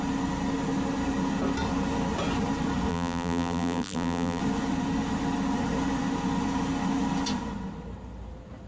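A steady mechanical hum, like a running fan or motor, with a few faint clicks; it cuts off suddenly about seven and a half seconds in.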